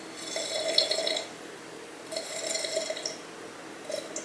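Close-miked gulps of a drink swallowed from a glass: three swallows, each about a second long, spaced about two seconds apart, with the last running on past the end.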